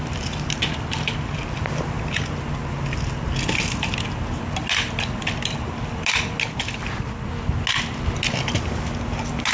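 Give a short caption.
Sharp clicks and snaps from a BB gun being cocked and fired.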